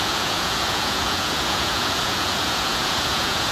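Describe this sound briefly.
Waterfall cascading down a rock face: a steady, unbroken rush of falling water.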